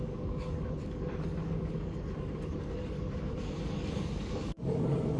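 Steady low rumble of vehicle noise with a faint hum in it. It cuts out for an instant near the end and resumes a little louder.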